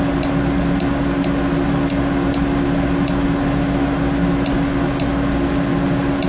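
Computer mouse button clicking about ten times at irregular intervals as strokes are drawn with the mouse, over a steady low electrical hum.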